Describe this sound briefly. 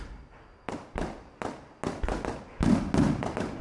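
Japanese aerial firework shells bursting one after another.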